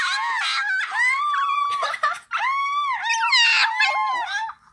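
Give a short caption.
A dog howling in a string of high yowls, each rising and falling in pitch, with short breaks between them.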